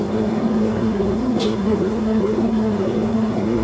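Steady electrical hum with a faint hiss, holding one pitch at an even level, typical of a kitchen appliance or fan running. A single faint click comes about one and a half seconds in.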